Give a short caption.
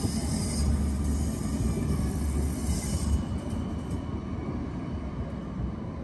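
Light rail tram running on the rails.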